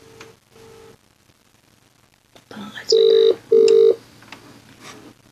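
WhatsApp outgoing-call ringback tone playing quietly through a phone's loudspeaker while the call connects. It comes as a faint double ring near the start, then a clearer double ring about two and a half seconds in, with near silence between.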